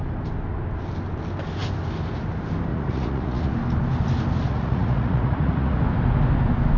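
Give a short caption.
Cases of 2-liter soda bottles being pulled from a delivery truck's side bay and stacked onto a hand truck, with a handful of sharp clacks, over a loud low rumble.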